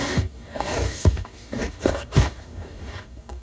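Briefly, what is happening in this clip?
Several faint, irregular clicks from the push buttons of a HerpStat 4 reptile thermostat as the set temperature is stepped down, with a little soft rubbing from the hand against the unit.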